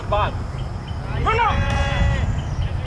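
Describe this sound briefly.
Players' voices calling out across an open cricket field.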